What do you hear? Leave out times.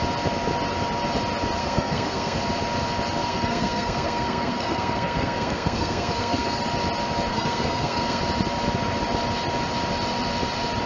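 Monarch 10EE metal lathe running steadily, turning a steel part, with a steady high whine.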